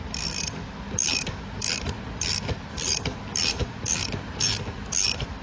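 Half-inch ratchet clicking in short repeated strokes, about two a second, as it turns the nut of an injector sleeve puller to draw the injector cup out of a Caterpillar C15 cylinder head.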